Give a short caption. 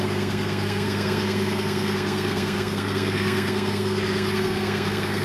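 Robinson R44 Raven II helicopter running on the ground before lift-off: its Lycoming IO-540 six-cylinder engine and turning rotors make a loud, steady drone at an even pitch.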